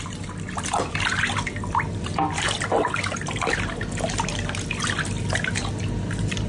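Water splashing and dripping in irregular small splashes as raw chicken pieces are rinsed by hand in a large wok of water.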